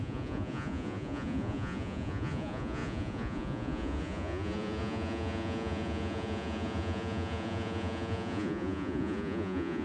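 Several motocross dirt bikes revving at the start gate, their pitches wavering over one another. About four seconds in, one engine climbs and is held at a steady high rev for about four seconds, then the revs waver again: riders holding the throttle ready for the gate to drop.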